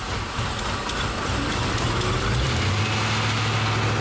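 1992 Chevrolet Corvette's LT1 small-block V8 running just after its first start on newly fitted shorty headers; its speed wavers and then settles into a steady idle about three seconds in.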